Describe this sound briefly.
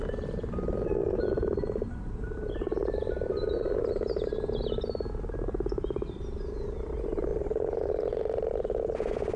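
Frogs croaking in a chorus, with repeated pulsing croaks and songbirds chirping and trilling over them.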